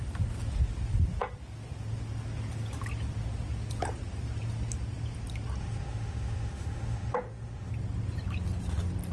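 Sockets being fished out of a rust-remover bath and rinsed in water: liquid dripping and sloshing, with a few light ticks and two sharp metal knocks, about one and a half seconds in and again near seven seconds, over a steady low hum.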